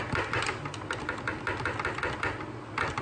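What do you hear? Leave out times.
Plastic pump dispenser on a bottle of foam cleanser being pressed over and over to fill a silicone travel bottle.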